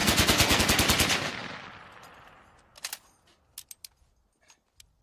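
Browning M2 .50 calibre machine gun firing one burst of about a second and a half, shots coming fast and evenly, then echoing away. A few light clicks follow in the second half.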